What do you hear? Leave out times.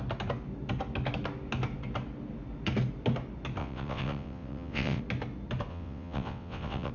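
Typing on a USB computer keyboard.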